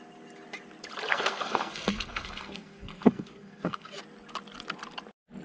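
A small fish on the line splashing at the water's surface as it is reeled to the boat and lifted out, followed by a few sharp knocks, over a faint steady low hum.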